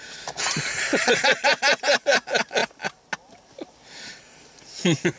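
Men laughing: a run of quick, breathy bursts of laughter, a quieter lull around the middle, then another run of laughs near the end.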